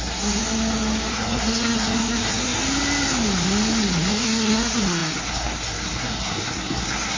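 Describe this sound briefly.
Concrete poker vibrator running in a fresh slab pour, a steady motor hum whose pitch dips and wavers several times as the head is worked through the wet concrete, over constant site machinery noise.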